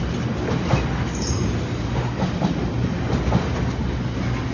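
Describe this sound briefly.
Container wagons of a freight train rolling past close by.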